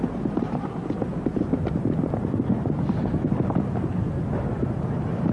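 Showjumping horse galloping on grass turf: a quick, irregular run of hoofbeats.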